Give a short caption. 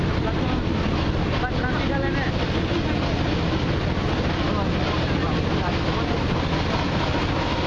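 Outdoor street noise.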